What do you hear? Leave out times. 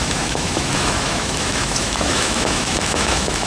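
Small campfire of split kindling crackling as it catches.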